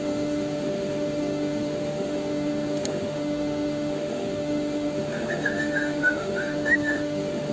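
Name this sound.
ambience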